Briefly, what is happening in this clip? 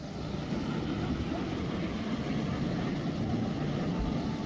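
A boat's motor running amid breaking surf and wind.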